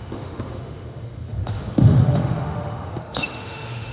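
Badminton rally: sharp racket strikes on a shuttlecock and players' footwork on a wooden gym court, with a heavy thud about two seconds in. A sneaker squeaks briefly on the floor a little after three seconds in.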